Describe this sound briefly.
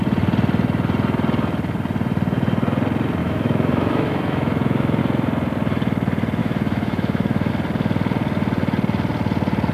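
Off-road motorcycle engine running hard under way, its level swelling and easing a little as it is ridden, with no break.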